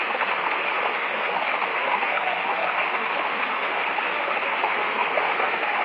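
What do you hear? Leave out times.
Shallow stream flowing and trickling steadily over rocks, an even rushing-water sound with no change throughout.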